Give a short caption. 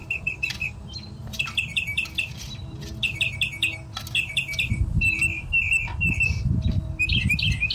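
Small songbirds chirping and singing rapid repeated trills.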